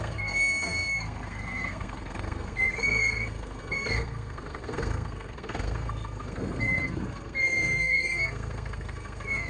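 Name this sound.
jeep engine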